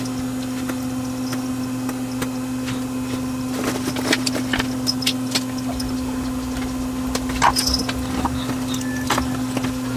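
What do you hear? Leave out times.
Small clicks and taps of resistors and a printed circuit board being handled and set down on a wooden workbench.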